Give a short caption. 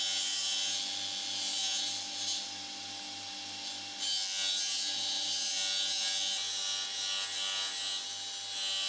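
Small benchtop table saw running steadily while thin 5 × 5 mm lime-wood (linden) strips are fed through the blade. The high hiss of the cut drops away briefly several times between strips, leaving the motor's hum.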